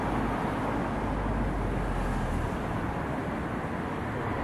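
Steady city street traffic noise, with a low rumble that eases a little past halfway.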